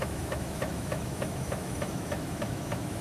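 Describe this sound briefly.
T-type baby diaper making machine running: a steady, loud mechanical din of rollers, gearboxes and belts.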